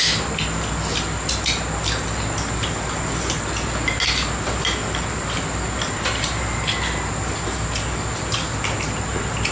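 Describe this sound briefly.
Eating sounds: scattered light clicks and clinks of a plate and utensils at a meal.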